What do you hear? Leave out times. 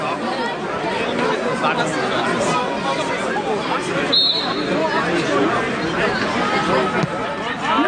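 Many voices at a football match talking and shouting over one another, a babble that grows louder.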